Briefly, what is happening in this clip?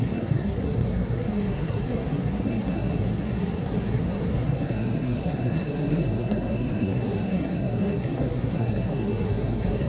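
Steady jet cabin roar inside a McDonnell Douglas MD-88 climbing after takeoff, its rear-mounted Pratt & Whitney JT8D turbofans giving a deep, even rumble. A thin high whine sits above it, coming and going.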